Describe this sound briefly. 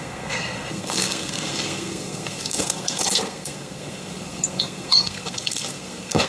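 Food-preparation sounds: scattered clinks and knocks of utensils against ceramic and glass bowls.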